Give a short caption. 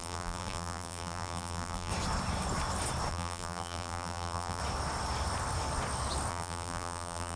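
Footsteps of sneakers walking at a steady pace on a coarse asphalt path, over a constant low rumble.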